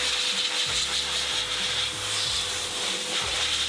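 Blo Air-GT car dryer blowing air through its hose and nozzle onto a wet car grille. It cuts in abruptly at the start and runs as a loud, steady rush of air with a strong high hiss and a thin, steady whine underneath.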